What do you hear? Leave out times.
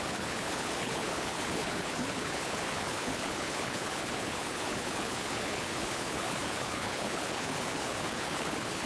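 Steady, even rushing noise with no distinct events: no bursts, bangs or voices.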